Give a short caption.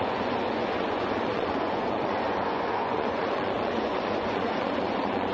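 RS-25 liquid-hydrogen/liquid-oxygen rocket engine firing steadily in a static test fire: a continuous, even rushing noise that holds level with no change.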